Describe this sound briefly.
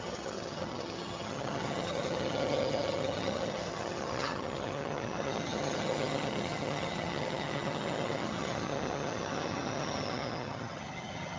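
Scania R500's straight-piped V8 heard from the cab under load, its note dropping away briefly several times between pulls, as at gear changes, with a high whistle rising and falling over each pull.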